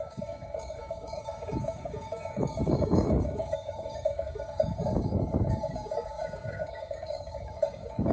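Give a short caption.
Bells on a flock of sheep ringing together without a break as the flock walks, a steady jangle of many small bells. Low rumbling bursts come and go over it several times.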